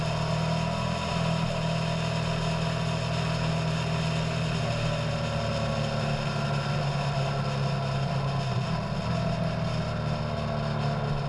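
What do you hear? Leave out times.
Motorcycle engine running steadily under way.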